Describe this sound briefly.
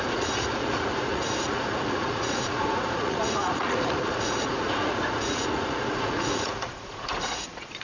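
A stationary vehicle's engine idling steadily, with a few sharp knocks.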